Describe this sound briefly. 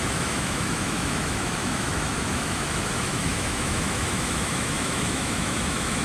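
Muddy floodwater flowing fast in a flash flood, a steady, loud rushing of water.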